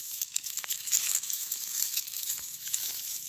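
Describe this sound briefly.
Dry onion leaves and roots rustling and crackling as onions are pulled by hand from dry soil. After a quieter start.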